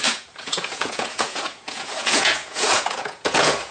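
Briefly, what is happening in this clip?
Cardboard product box being opened and unpacked by hand: flaps scraping and plastic-wrapped contents rustling as they slide out, in short irregular bursts with a few light clicks.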